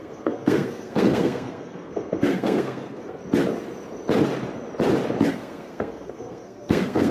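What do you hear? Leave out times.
Color Thunder firework cake, a 25-shot 20 mm battery, firing.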